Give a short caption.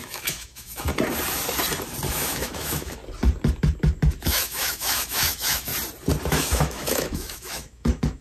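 Drone packaging being handled by hand: irregular rubbing and scraping, with short runs of rapid clicks and a few light knocks.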